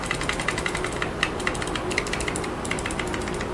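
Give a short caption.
Clicky blue mechanical key switches on a small six-key macropad being pressed rapidly.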